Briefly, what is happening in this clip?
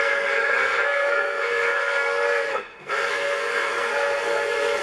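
Pere Marquette 1225, a 2-8-4 Berkshire steam locomotive, sounds its chime whistle in the grade-crossing pattern of long, long, short, long, with the pitch of the last long blast sagging as it passes. The passenger cars follow, their wheels clicking steadily over the rail joints.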